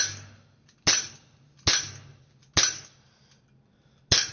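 BB pistol firing five shots, about a second apart with a longer pause before the last; each shot is a sharp crack that trails off briefly.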